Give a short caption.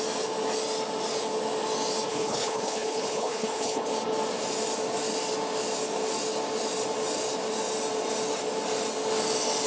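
Airbrush hissing steadily as it sprays gold paint onto a model car body, over a steady low machine hum.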